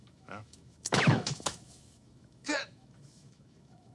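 A dart fired from a cufflink with a short sharp shot about a second in, followed at once by a man's falling cry as it hits him. A second short vocal sound comes near three seconds in.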